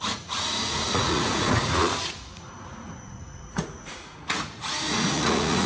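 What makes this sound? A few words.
cordless drill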